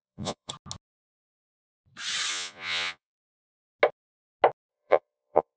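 Small wooden blocks set down upright one after another on a clear plastic sheet, four sharp taps about half a second apart in the second half. Earlier come three quick light clicks and a brief scraping rush.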